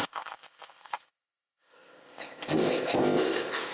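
Handling of glue-pull dent-repair tools at a car door: a few light clicks in the first second, a break of dead silence, then a noisy stretch with a couple of knocks.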